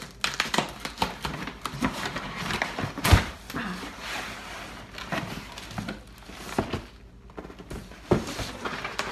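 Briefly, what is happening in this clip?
A cardboard shipping box being opened by hand: the flaps are pulled apart with scrapes and knocks of cardboard, and packing paper crinkles as it is handled.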